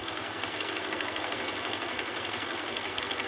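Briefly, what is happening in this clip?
Computerised sewing machine running steadily, stitching a dense zigzag through cotton fabric with a fast, even patter of needle strokes.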